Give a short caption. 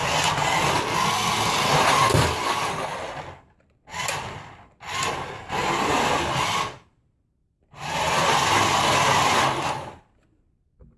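Small electric motors and gears of a toy RC car whirring as it drives and moves.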